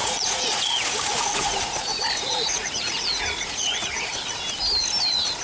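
Outdoor natural ambience of many wild birds chirping and whistling in short, scattered calls, over a faint high, evenly pulsing tone in the background.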